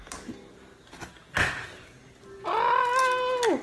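An egg knocked sharply once against the edge of a plastic mixing bowl to crack it, with a few lighter taps around it. Near the end a high voice holds a note for about a second, then slides down.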